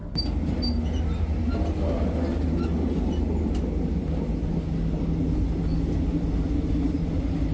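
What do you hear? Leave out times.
Passenger train running, heard from inside the carriages.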